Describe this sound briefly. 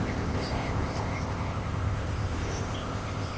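A heavy construction machine's diesel engine running with a steady low drone.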